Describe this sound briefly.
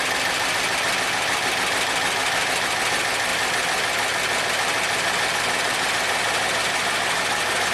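Ford 534 cubic-inch Super Duty V8 idling steadily. It is running with one cylinder on the right bank completely dead and another running weak.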